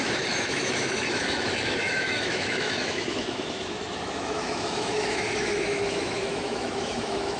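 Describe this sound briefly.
Highway traffic passing: the diesel engines of a heavy truck and coaches drone by, rising and fading one after another, mixed with motorbikes.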